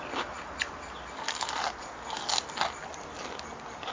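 Close mouth sounds of a person biting and chewing salmon belly eaten by hand, with a few short crisp crunches in the second and third seconds.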